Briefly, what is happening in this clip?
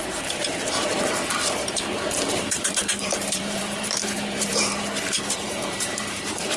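Hammer blows on a small steel punch, drifting a pin out of a rusty classic Mini rear radius arm.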